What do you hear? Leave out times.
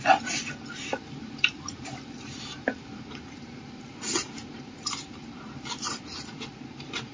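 Close-up mouth sounds of someone eating fried instant noodles and sliced sausage: irregular wet chewing, lip smacks and clicks, over a faint steady hum.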